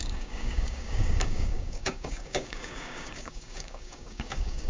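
Hands moving and pushing bundled wires around a 3D printer's control board: scattered light clicks and taps with low rustling and rubbing.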